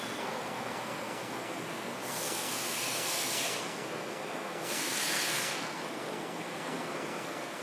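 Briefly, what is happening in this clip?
LeBlond sliding-bed engine lathe running with a steady mechanical drone.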